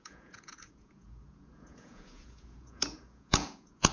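A hammer tapping a small homemade staking tool against a spindle's bearing lock nut, raising metal to lock the nut in place of a centre-punch mark. There are three sharp metallic taps about half a second apart in the last second and a half, the first lighter, after faint handling clicks.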